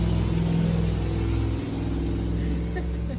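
Motor vehicle engine running loudly, a low steady drone that eases off slightly a little over one and a half seconds in.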